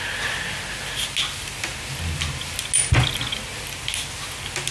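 Small handling clicks and ticks of fly-tying tools and thread at the vise, with one sharp knock about three seconds in.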